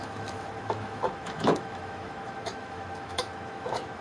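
Scattered light clicks and plastic crinkles as a Cadillac CUE touchscreen assembly in its protective plastic film is handled, about six ticks over four seconds, the sharpest a little under two seconds in. A faint steady hum lies underneath.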